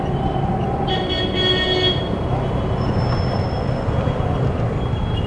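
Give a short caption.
Busy street traffic with vehicle horns honking.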